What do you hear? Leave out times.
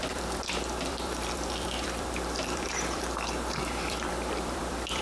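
Open-mouthed chewing and wet lip-smacking of people eating fufu with egusi soup by hand, with scattered short smacks and clicks.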